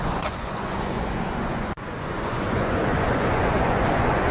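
Steady rush of turbulent tailwater churning below a dam, with a brief break about two seconds in, after which it is slightly louder.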